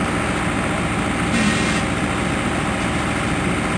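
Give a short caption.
Small engine running steadily at a constant speed, with a few short bursts of hiss over it.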